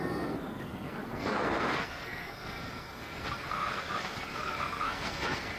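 Airflow rushing over the camera microphone of a paraglider in flight, with a strong gust about one and a half seconds in.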